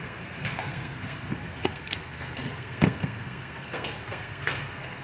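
Handling noise from a DSLR camera body and its neck strap being picked up and fitted: a few scattered clicks and small knocks, the loudest a dull knock about three seconds in, over a steady low background rumble.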